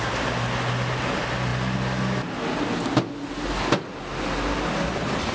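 Road traffic: a vehicle engine running with a steady low hum that drops away about two and a half seconds in, with two sharp clicks shortly after, before the traffic noise returns.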